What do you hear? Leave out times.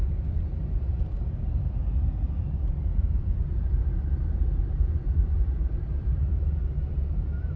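Steady low rumble of a car's engine and tyres heard from inside the cabin while driving.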